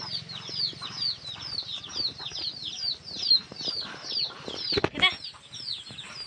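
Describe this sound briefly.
Chicks peeping.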